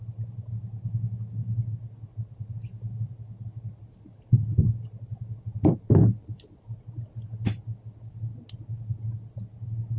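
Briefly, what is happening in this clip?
Rapid, high-pitched insect chirping repeating steadily over a faint low hum.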